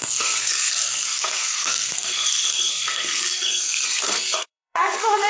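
Sliced onions sizzling in hot oil in a stainless steel pressure cooker while being stirred with a spoon, with a couple of knocks of the spoon against the pot. The sizzle cuts off suddenly near the end.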